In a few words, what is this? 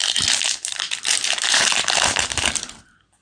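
foil wrapper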